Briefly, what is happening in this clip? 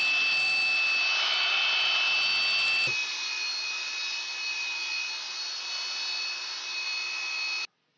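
Handheld electric drill with a paddle mixer running steadily, churning cement-based tile adhesive in a plastic bucket.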